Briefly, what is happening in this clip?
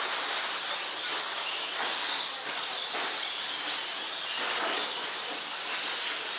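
1/10-scale 2WD short-course RC trucks racing on a dirt track: a constant high-pitched whine and hiss from their electric motors, gears and tyres.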